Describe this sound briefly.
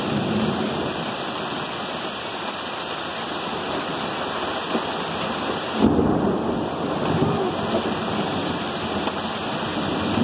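Thunderstorm heard from inside a camper: steady heavy rain on and around the camper, with low rolling thunder swelling several times.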